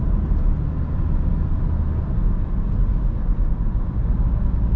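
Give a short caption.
Mitsubishi ASX II's 1.3-litre four-cylinder petrol engine heard from inside the cabin, pulling away from a standstill.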